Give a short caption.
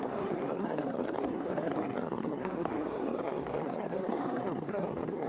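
Steady rush of wind on the microphone mixed with water splashing along the hull of a radio-controlled model sailboat heeled over in choppy water.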